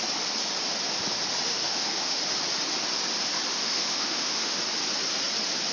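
Stream water rushing over rocks, a steady, unbroken rush.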